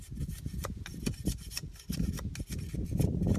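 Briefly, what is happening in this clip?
A broad knife blade shaving and scraping a bamboo stick against a wooden log: repeated irregular rasping strokes with occasional sharp clicks.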